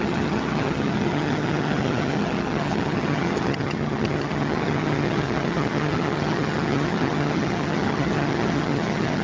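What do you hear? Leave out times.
Steady rushing of the upper Niagara River rapids, whitewater pouring over rocks.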